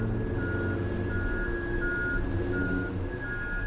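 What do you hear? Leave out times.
A police van's engine running while its reversing alarm beeps steadily as the van backs out.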